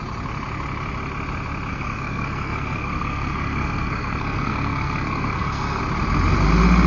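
Nova Bus LFS city bus's rear-mounted diesel engine idling with a steady whine, then revving up a little after five and a half seconds in as the bus pulls away from the stop.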